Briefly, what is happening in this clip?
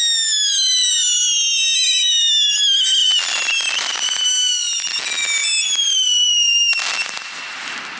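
Ground firework fountains hissing as they spray sparks.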